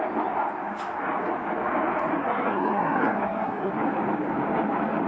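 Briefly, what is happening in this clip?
Jet noise from a Eurofighter Typhoon's two EJ200 turbofan engines: a loud, steady roar with no break.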